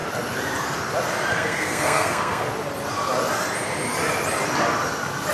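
Several 1:10 electric off-road RC buggies with modified-class motors racing on an indoor carpet track. The motors whine, rising and falling in pitch as the cars accelerate and brake through the corners, over a steady hiss of tyres.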